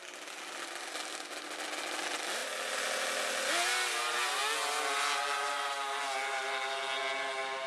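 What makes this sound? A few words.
snowmobile engine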